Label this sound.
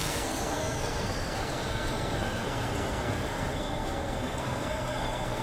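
car engine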